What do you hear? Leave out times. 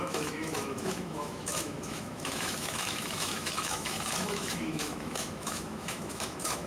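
Wire whisk beating eggs and brown sugar in a stainless steel bowl.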